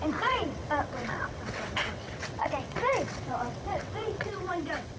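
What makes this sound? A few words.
footsteps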